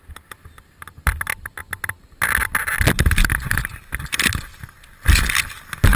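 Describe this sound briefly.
A parachutist landing under a round military canopy, heard close on the helmet microphone.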